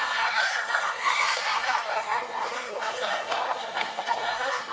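Several people laughing and snickering at once, voices overlapping throughout.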